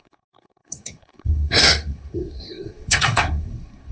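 A person's long sigh-like exhale about two seconds in, then a quick cluster of sharp clicks a second later.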